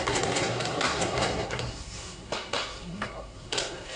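Singer sewing machine stitching through thick denim in a short run for a backtack at the end of the seam, then stopping. A sharp click about a second in and a few more clicks later as the machine and fabric are handled.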